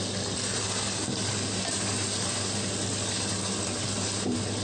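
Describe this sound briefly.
Chicken and potato masala sizzling in a metal pot while being stirred with a spoon.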